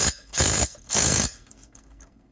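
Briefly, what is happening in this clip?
Cordless impact wrench hammering on a 16 mm engine-mount bolt in a series of short trigger bursts, a pause.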